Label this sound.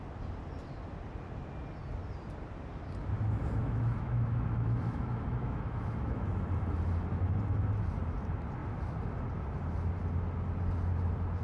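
traffic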